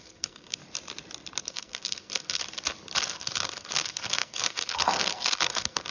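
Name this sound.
food packet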